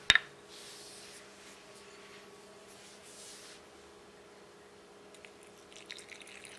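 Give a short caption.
Hands-on kitchen preparation at the sink.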